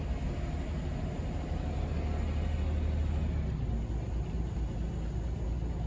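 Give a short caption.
Scania L94UB city bus heard from inside the passenger cabin, its Scania DSC9 diesel engine and ZF Ecomat automatic pulling the bus along with a deep rumble.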